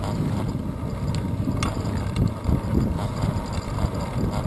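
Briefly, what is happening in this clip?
Wind buffeting a handlebar-mounted GoPro Hero 2 on a moving road bicycle, mixed with tyre and road rumble and small rattles over bumps.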